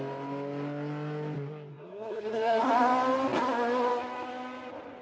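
Peugeot 208 Rally4 rally car's turbocharged three-cylinder engine running under load on track: the note holds steady for about two seconds, eases briefly, then comes back louder with its pitch wavering, with one sharp crack about three and a half seconds in, before fading away near the end.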